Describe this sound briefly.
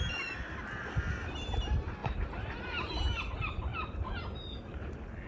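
Birds calling.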